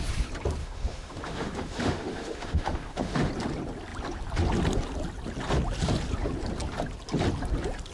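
Wind buffeting the microphone and small waves slapping against the hull of a small fishing boat, with a couple of sharp knocks against the boat, about three seconds in and again about four and a half seconds in.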